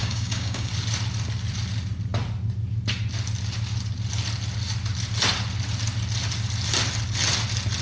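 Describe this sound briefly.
A few sharp knocks and clicks from scooter parts and packaging being handled.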